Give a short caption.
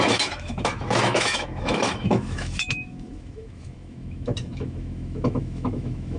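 Steel formwork hardware (threaded tie rods, clamps and wing-nut fittings) clattering and clinking against the metal trailer bed as it is handled.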